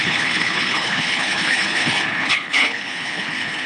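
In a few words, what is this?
truck engine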